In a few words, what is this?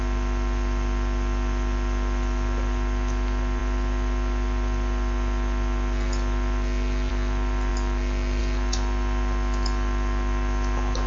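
mains hum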